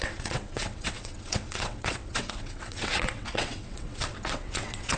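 A deck of tarot cards being shuffled by hand: a dense run of quick papery clicks and flicks, with one louder snap a little after three seconds in.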